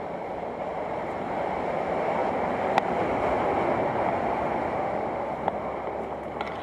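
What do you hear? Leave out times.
Off-road SUV engine working under load as the vehicle drives through deep mud.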